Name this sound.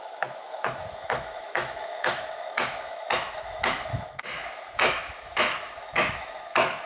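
hammer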